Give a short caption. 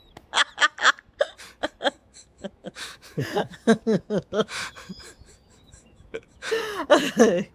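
A woman and a man laughing hard together in repeated fits, each burst made of quick rapid pulses of laughter with short pauses between them.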